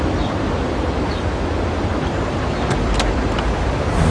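Street ambience of city traffic: a steady low hum of cars with faint high chirps and a few brief clicks about three seconds in.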